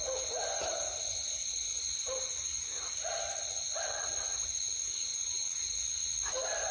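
Night-time animal calls in the wild: short mid-pitched calls of about half a second each, repeated irregularly every second or two, over a steady high-pitched insect drone.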